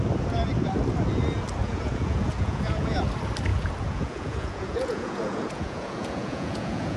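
Shallow surf washing in over wet sand, a steady rush of water with wind buffeting the microphone.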